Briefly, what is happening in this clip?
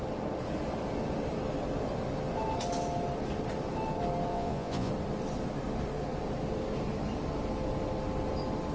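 MTR Disneyland Resort Line M-Train electric multiple unit pulling into the platform and slowing to a stop, with a steady rumble and a whine from the train.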